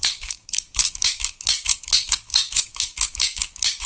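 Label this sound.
sewing machine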